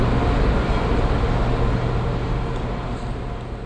Hualien Station, Taiwan - At the train station platform
At the train station platform
Binaural recordings
Hualien City, Hualien County, Taiwan, 14 December 2016, 18:09